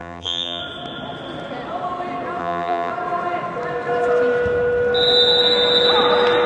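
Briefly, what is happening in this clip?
Coaches and spectators calling out in a reverberant gymnasium during a wrestling bout.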